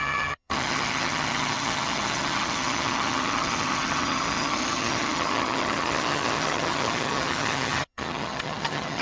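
Emergency truck's diesel engine running steadily at idle. Before it, right at the start, the tail of a two-tone emergency siren cuts off. After a cut near the end, a lower engine hum with scattered clicks and clatter takes over.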